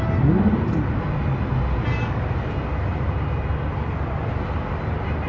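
Steady rumble of distant highway traffic, with a brief higher-pitched tone about one and a half seconds in.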